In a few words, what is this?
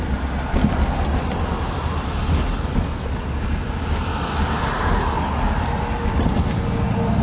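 road traffic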